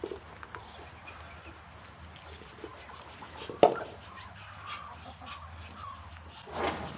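Muscovy ducklings peeping while they peck grain from a wooden trough. A sharp knock about three and a half seconds in is the loudest sound, and a short rustle comes near the end.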